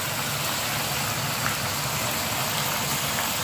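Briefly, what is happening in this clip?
Steady sizzling hiss of grated beetroot and onion-tomato masala frying in a pan, over a low steady hum.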